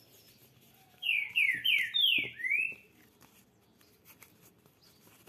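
A bird calling: a quick, loud series of about five falling whistled notes, then one rising note, starting about a second in.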